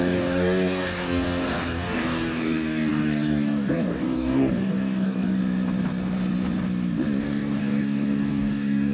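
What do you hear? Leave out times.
Honda CRF150R dirt bike's four-stroke single-cylinder engine running hard on the road, its pitch climbing and dropping again and again as the throttle is opened and eased.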